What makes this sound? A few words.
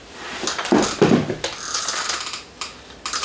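toy sword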